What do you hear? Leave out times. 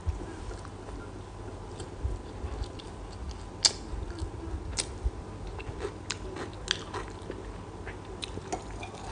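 A man biting and chewing bread close to a clip-on microphone.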